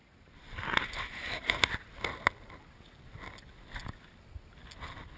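Underwater sound picked up by a submerged camera: a quick cluster of sharp clicks and knocks about half a second in, then fainter scattered clicks over a low water hiss.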